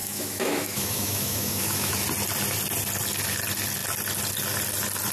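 Milk poured from a packet into a pan of boiling tea, a steady pour over the bubbling of the tea. A single sharp knock about half a second in.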